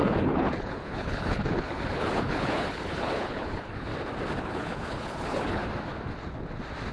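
Wind blowing hard across the microphone of a moving bicycle rider: a loud, steady rushing noise that is strongest in the first second.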